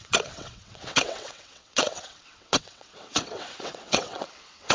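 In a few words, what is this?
ice chisel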